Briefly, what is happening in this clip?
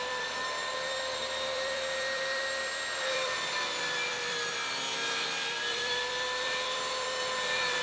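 TACKLIFE MTS01A 10-inch, 15-amp table saw running with a steady motor whine, its blade ripping a long strip of wood trim; the pitch wavers slightly now and then as the wood is fed through.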